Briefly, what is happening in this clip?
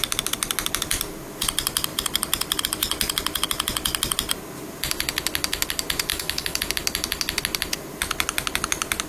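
Sustained fast typing on an AKKO ACR Pro Alice Plus mechanical keyboard with stock Akko Crystal linear switches, a PC plate, gasket mounting and ASA keycaps.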